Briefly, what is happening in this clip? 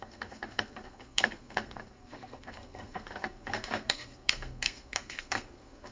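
A steel spoon clicking and scraping against an aluminium baking tray as it presses a nut and sesame mixture flat.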